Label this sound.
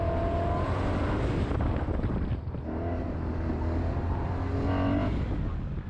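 car engine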